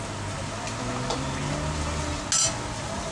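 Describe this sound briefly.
Liquid seasoning poured from a bottle into a wide pan of small fish simmering in chili sauce, over a steady low hum.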